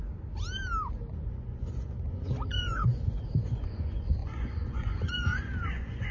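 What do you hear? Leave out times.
A tabby kitten mewing.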